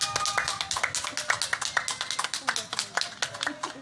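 Brisk steady hand clapping close to the microphone, about eight claps a second, thinning out near the end. Long steady tones sound behind it.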